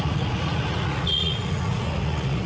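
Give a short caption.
Steady rumble of passing road traffic.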